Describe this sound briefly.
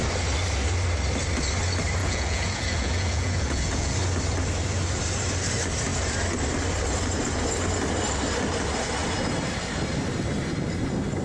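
Narrow gauge steam train running past at close range. A steady low rumble of the coaches rolling by.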